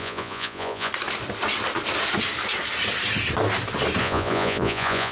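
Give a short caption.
Golden retriever puppies gnawing and tearing at cardboard boxes.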